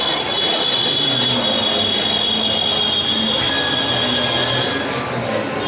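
A steady high-pitched squeal, several close tones held together, over background chatter; it stops about four and a half seconds in.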